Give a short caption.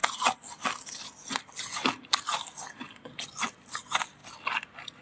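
Freezer frost being bitten and chewed: a fast, irregular run of crisp crunches.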